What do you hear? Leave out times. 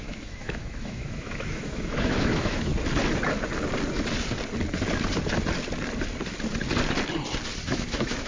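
Mountain bike rolling fast down leaf-covered dirt singletrack: the tyres hiss and crunch through dry leaves and the bike rattles over rocks and bumps, with wind noise on the microphone underneath.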